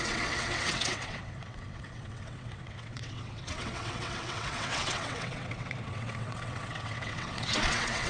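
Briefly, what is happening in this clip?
Battery-powered TrackMaster toy train engines whirring along plastic track, their small motors and gears buzzing.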